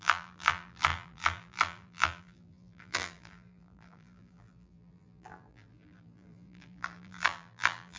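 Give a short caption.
Kitchen knife slicing celery stalks on a plastic cutting board.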